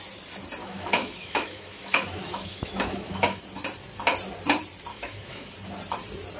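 Wooden spatula stirring chopped tomatoes in a pan, knocking and scraping against the pan in short irregular strokes, about two a second.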